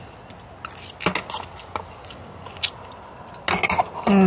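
Someone eating raw carrot slaw off a fork: a few sharp clicks and crunches of the fork and chewing, louder about three and a half seconds in, then near the end two short, falling closed-mouth 'mmm' hums of approval.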